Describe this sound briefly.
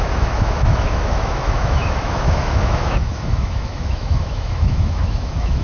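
Wind buffeting the microphone outdoors, with a thin steady high whine and a few faint chirps.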